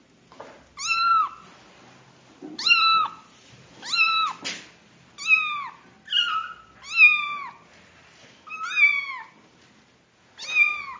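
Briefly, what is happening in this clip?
Newborn kittens mewing.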